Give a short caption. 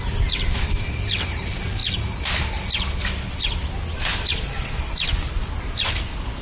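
Small birds chirping.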